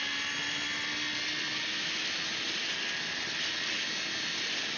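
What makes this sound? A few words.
motorcycle engine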